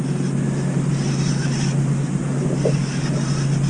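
Spinning reel being cranked steadily, a soft rapid scratchy ticking, as a light fish is reeled in on a bent rod. A steady low hum runs underneath.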